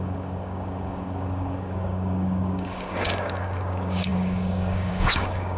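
A steady low motor hum, with three sharp clicks in the second half.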